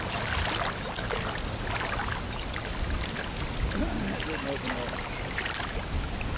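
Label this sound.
water ambience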